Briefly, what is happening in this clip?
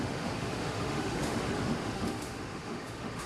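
CC 201 diesel-electric locomotive running as it rolls slowly along the track, its engine and wheels on the rails making a steady rumble.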